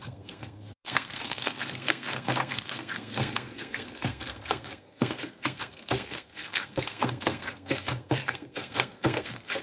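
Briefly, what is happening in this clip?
A metal spoon pounding and mashing cooked rice in a metal pot: rapid, irregular presses, scrapes and knocks against the pot as the rice is worked until fairly smooth.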